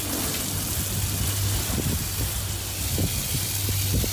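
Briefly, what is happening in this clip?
Garden hose spray nozzle washing water over freshly sawn sycamore slabs, a steady hiss of spray hitting wet wood.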